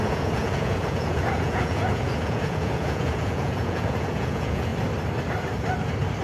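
Freight train of covered boxcars rolling past at a steady speed: a continuous rumble of wheels on the rails.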